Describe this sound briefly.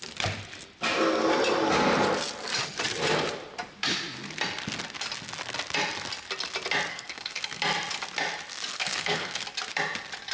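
Clear plastic protective wrap crinkling and rustling loudly as it is pulled and crumpled off a new chrome exhaust muffler.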